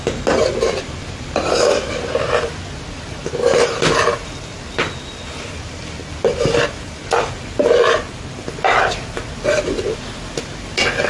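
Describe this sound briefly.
Metal spatula stirring pasta in a pan: irregular scraping strokes, with sharp clinks of metal against the pan between them.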